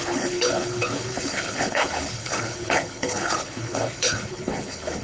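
Metal spoon stirring a spiced onion-and-tomato masala frying in oil in a pressure cooker: irregular knocks and scrapes against the pot over a light sizzle.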